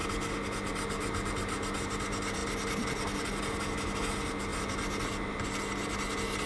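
Fibreglass scratch pen rubbing lightly and continuously over the copper contact tracks of a Fluke 189 multimeter's circuit board, scouring off the oxidation: a soft, even scratching over a faint steady hum.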